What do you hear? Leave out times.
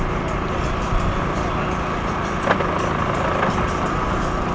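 Twin Mercury 250 EFI V6 two-stroke outboards idling steadily while the boat creeps in at slow speed.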